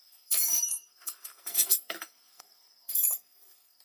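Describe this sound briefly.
A run of sharp clinks and rattles from hard objects being handled, about nine at uneven intervals.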